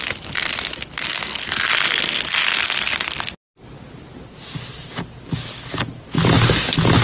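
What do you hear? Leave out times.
Slime handled close up.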